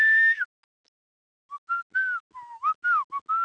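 A person whistling a short tune, faintly. One long held note comes first, then a quick run of short notes that bend up and down, ending on another long held note.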